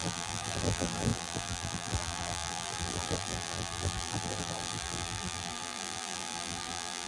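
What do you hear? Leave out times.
Stationary LMS Jubilee class steam locomotive 45627 'Sierra Leone' hissing steadily from its open cylinder drain cocks.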